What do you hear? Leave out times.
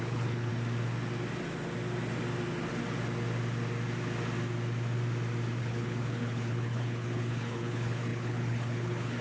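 Scag V-Ride stand-on mower's engine running steadily at working speed with an even, droning hum.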